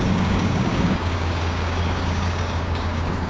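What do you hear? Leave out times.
Continuous jackhammer-like mechanical rattling over a low hum from radio-controlled model construction machinery at work.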